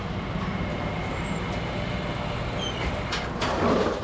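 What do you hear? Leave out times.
Brunswick pinsetter running through a strike cycle, the detector rod sensing no standing pins so the machine goes on to set a new rack.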